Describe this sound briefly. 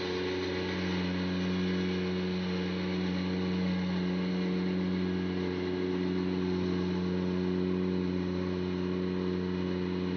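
Ventrac compact tractor's engine running at a steady speed while it works an attachment, a constant hum with steady overtones.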